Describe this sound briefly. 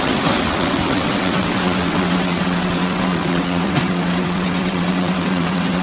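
A 13-inch grain auger and the engine driving it running steadily with a constant low hum, while canola seed pours from the trailer's hopper gate into the drive-over hopper.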